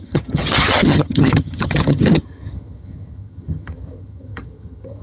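Rustling and scraping handling noise from a phone being moved about, in a run of loud bursts with clicks that stops about two and a half seconds in; a faint wavering whine follows.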